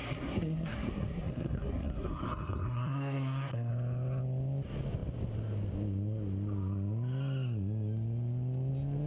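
Mazda RX-7 (FD3S) race car engine heard onboard under hard acceleration: the engine note climbs, holds, dips briefly about seven and a half seconds in, then climbs again before dropping sharply near the end.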